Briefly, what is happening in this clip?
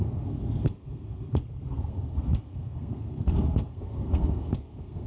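Aerial firework shells bursting.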